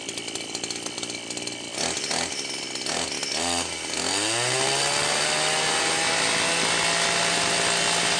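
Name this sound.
brush cutter engine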